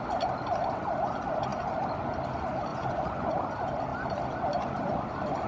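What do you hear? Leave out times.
An emergency vehicle siren yelping.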